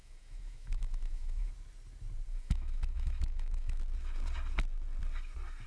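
ATV engine idling with a low, steady throbbing, with a few sharp clicks and rattles.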